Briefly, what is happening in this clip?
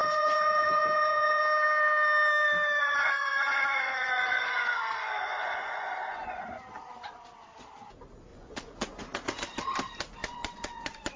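Rooster crowing.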